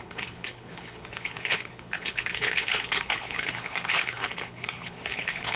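Thin plastic bag crinkling and crackling in the hands as its freshly heat-sealed top edge is pinched and worked between the fingers; sparse at first, then a dense run of crackles from about two seconds in.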